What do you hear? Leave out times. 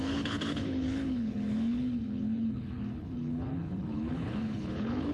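Car doing a burnout in circles: the engine is held at high revs, its pitch wavering slightly up and down, over the noise of spinning, squealing tires.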